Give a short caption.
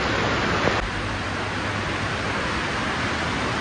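Heavy rain falling steadily as a dense, even hiss.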